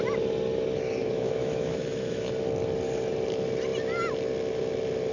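Quad bike (ATV) engines running steadily at a constant pitch, with a few short calls from voices.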